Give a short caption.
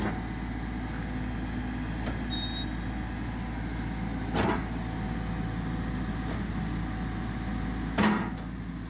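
Cat 313F L GC hydraulic excavator's diesel engine running steadily as the machine swings and works its boom and bucket.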